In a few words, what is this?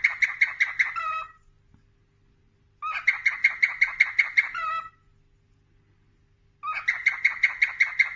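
cockatiel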